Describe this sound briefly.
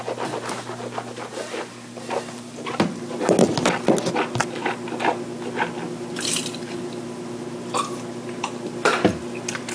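A person gulping from a bottle, with a run of quick wet swallowing and mouth sounds.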